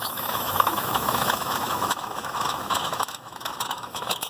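Street traffic on a wet road: a steady hiss of tyres and engines from passing cars. Clicks and rubbing from the handheld phone being moved sit over it, thickest in the second half.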